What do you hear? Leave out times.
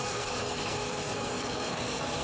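Fiber laser cutting machine cutting sheet metal: a steady hissing rush of assist gas from the cutting head as it works, with the machine running underneath, unbroken throughout.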